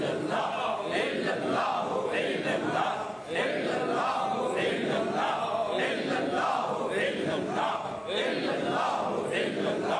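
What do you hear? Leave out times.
A group of male voices chanting zikr in unison, repeating a short phrase in a steady, driving rhythm of short strokes.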